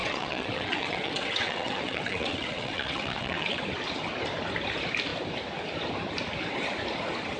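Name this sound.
floodwater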